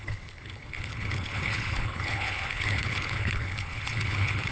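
Skis hissing through deep powder snow, with wind rumbling on the microphone and a few short clicks; the hiss grows slightly louder over the few seconds.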